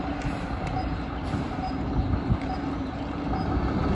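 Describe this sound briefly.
Fire trucks' diesel engines running as they pull out of the station, with a steady low hum.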